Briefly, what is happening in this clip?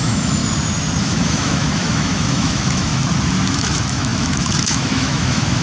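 Steady low rumble of distant road traffic.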